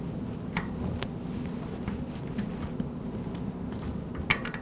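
Small metal clicks and scrapes of the Phillips bit of a bike Allen-wrench tool turning the screws of a bicycle rear derailleur guard, with two sharper clicks near the end.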